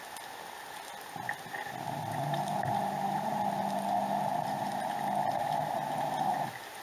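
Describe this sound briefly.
Underwater ambience picked up by a submerged camera: a steady hiss with scattered clicks and crackles.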